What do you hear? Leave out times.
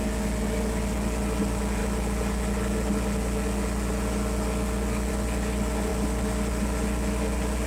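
Side-by-side ATV engine running steadily as the machine cruises along a paved road, with a strong low drone and an even engine note heard from the driver's seat.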